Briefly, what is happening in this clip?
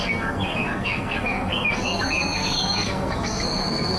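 Wild songbirds chirping and singing over a steady background hiss.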